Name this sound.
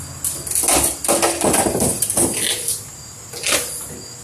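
electrical cable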